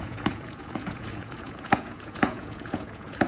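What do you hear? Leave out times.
Unripe plantain pottage simmering in an aluminium pot.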